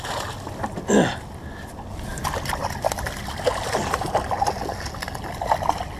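Steady wind and water noise around a small boat, with a short falling call about a second in and scattered light ticks and knocks.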